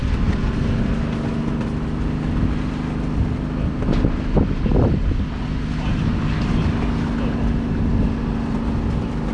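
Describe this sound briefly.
Diesel tractor engine idling steadily, with wind buffeting the microphone.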